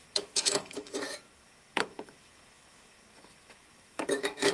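A scooter's metal fuel cap under the seat being twisted open and lifted out of its filler neck: a run of metallic clicks and clinks, a single sharp click about two seconds in, and more clinking near the end.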